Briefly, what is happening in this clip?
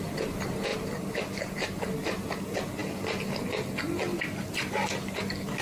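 Close-miked chewing of a mouthful of chicken biryani.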